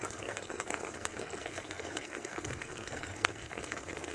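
Thick shahi paneer gravy simmering in a pan, bubbling and crackling steadily where the oil has separated out, with one sharper click about three and a half seconds in.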